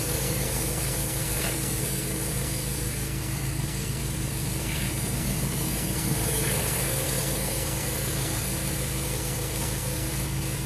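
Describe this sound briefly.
Pressure washer running steadily while a surface cleaner's spinning spray bar cleans a concrete driveway: a constant low hum with an even hiss of water spray over it.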